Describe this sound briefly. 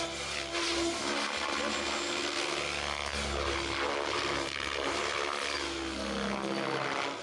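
700-size RC helicopter flying 3D aerobatics.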